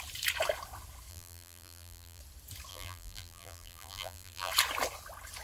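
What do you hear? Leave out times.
Hands groping through shallow muddy water.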